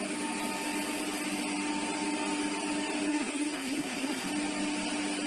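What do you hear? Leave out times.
WoodTec VP-1325 CNC router milling a wave relief into a wooden panel: a steady spindle hum and cutting noise together with the dust extraction.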